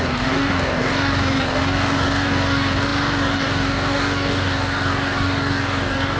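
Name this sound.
lawn mower engine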